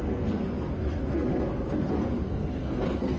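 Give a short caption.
81-717/714 metro train heard from inside the car as it pulls away.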